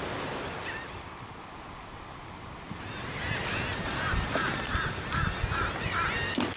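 Seabirds on the beach calling over and over, the calls starting about three and a half seconds in. About six and a half seconds in comes one sharp thud, a backpack dropped onto the concrete walkway, the loudest sound here.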